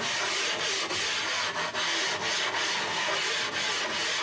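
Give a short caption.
A glass muller grinding in circles on a glass plate through a wet slurry of silicon carbide grit: a steady, loud, gritty scouring.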